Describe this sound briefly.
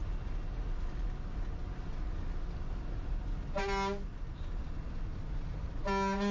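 Bus engine running steadily, heard from inside the cabin.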